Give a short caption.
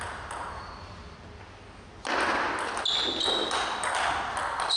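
Table tennis rally: the ball clicks against paddles and table in a quick, irregular run of sharp ticks, with a hall echo.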